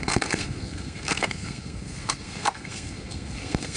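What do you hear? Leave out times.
Cleaver chopping on a wooden cutting board: about a dozen sharp knocks at irregular intervals.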